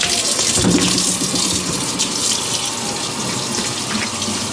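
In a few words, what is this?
water tap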